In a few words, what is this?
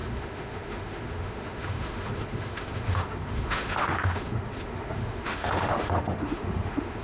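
hay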